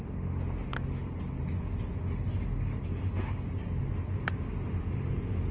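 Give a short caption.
A motor running with a steady low hum.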